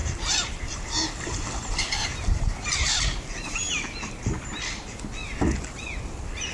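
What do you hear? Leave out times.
Gulls and mallard ducks calling as they crowd in to be fed.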